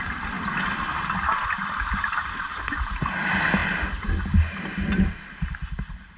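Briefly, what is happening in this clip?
Underwater sound of scuba diving.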